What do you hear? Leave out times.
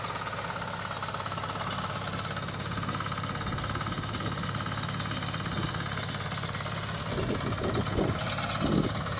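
Walk-behind reaper's engine running steadily while the machine's cutter bar mows a black gram crop.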